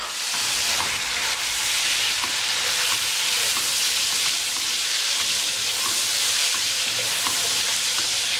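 Mutton, fried onions, tomatoes and green chillies sizzling in hot oil in a wok while being stirred with a silicone spatula. The frying makes a steady hiss, with faint scrapes from the stirring.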